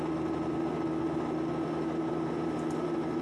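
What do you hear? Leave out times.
Steady cabin drone of a Boeing 737 in climb, heard from inside the cabin. The jet engines and rushing air make an even roar with a constant hum, with no change in pitch or level.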